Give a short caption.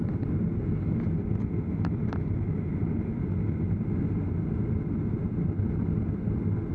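Steady low rumble of a jet airliner's engines and airframe heard inside the cabin while taxiing.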